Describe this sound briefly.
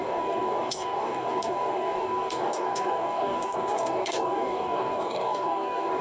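Metal kitchen tongs clicking now and then against a stainless steel bowl, colander and plate as raw chicken wings are lifted out, over a steady hum with a thin steady tone in it.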